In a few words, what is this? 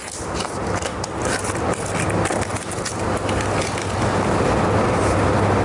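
carbonated bottle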